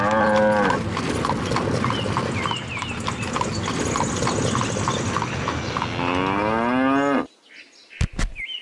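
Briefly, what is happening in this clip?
Cattle mooing.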